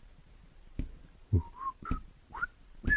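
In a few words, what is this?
whistling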